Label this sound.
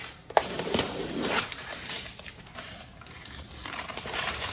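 paper backing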